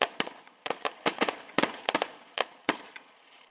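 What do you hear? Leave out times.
Aerial fireworks going off in quick succession.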